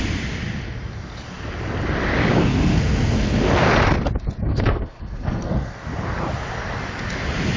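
Wind rushing over the microphone of a camera mounted on a Slingshot reverse-bungee ride capsule as it flies and tumbles through the air. The rush swells and fades, dropping away briefly about halfway through before building again.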